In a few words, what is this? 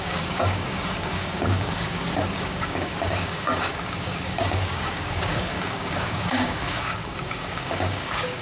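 stirring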